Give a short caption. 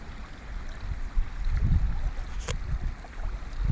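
Wind buffeting the microphone in irregular low gusts over the steady rush of a shallow stream.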